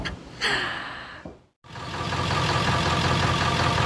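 A breathy sigh, then after a cut a Ford Super Duty box truck's engine idling steadily.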